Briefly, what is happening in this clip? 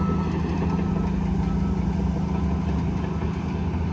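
Shantui crawler bulldozer's diesel engine running steadily, with a reversing alarm beeping at an even pace through the first part.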